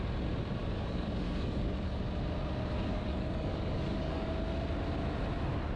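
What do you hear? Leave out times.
Honda NC750 motorcycle's parallel-twin engine running on the road, its pitch rising and falling as the bike accelerates and changes gear, over a steady rush of wind and road noise.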